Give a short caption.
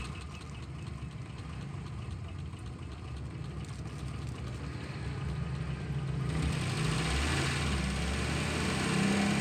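Suzuki Carry Extra's 1.0-litre four-cylinder engine idling with its cover open.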